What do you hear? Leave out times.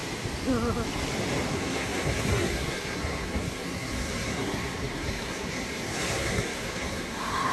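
Surf washing up on a sandy beach, with wind gusting on the microphone.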